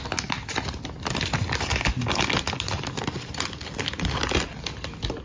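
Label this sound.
plastic bag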